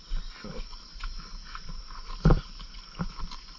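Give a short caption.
A hiker's scattered footsteps and hard breathing while climbing a steep trail.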